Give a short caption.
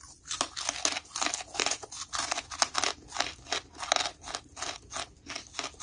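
Lump charcoal being bitten and chewed close to the microphone: dense, irregular crunching and snapping, with a few brief pauses.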